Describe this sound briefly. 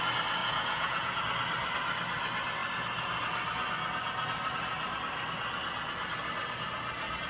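Model freight train running along the track: a steady rolling and mechanical running noise from the passing container cars and locomotive.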